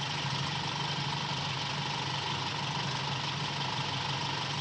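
Toyota Kijang Super's four-cylinder petrol engine idling steadily and evenly while warming up, its breaker points and idle freshly adjusted; the idle is fairly smooth.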